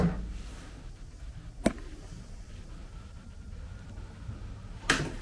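Three sharp knocks at uneven gaps of a few seconds, over a low steady rumble; the last knock is the loudest and rings on briefly.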